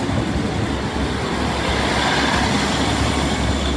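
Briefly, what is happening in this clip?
Diesel multiple unit train running close past.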